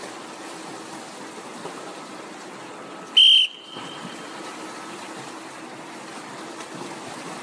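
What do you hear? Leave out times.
A swimming instructor's whistle gives short, sharp blasts.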